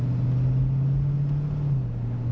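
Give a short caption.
2010 Ford Mustang GT's 4.6-litre V8 heard from inside the cabin while driving, over steady road rumble.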